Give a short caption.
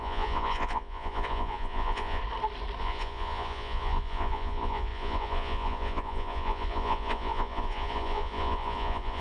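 Mountain bike coasting fast down a rough dirt trail: wind buffeting the handlebar-mounted camera's microphone and the bike rattling over bumps, with a steady high hum underneath and scattered sharp clicks.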